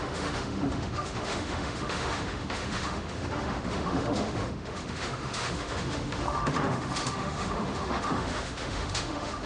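AMF 82-30 bowling pinsetter running: a loud, continuous mechanical clatter of many rapid knocks and rattles, with a steady high hum joining about six seconds in.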